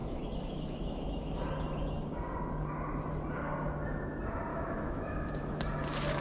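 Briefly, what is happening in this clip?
A pack of deer hounds baying in the distance as they run, their drawn-out voices overlapping, over a steady low hum. Birds chirp and trill now and then.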